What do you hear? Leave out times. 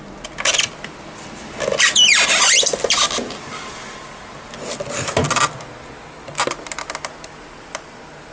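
Handling noise from a Bernina sewing machine's plastic foot controller being turned over on the table.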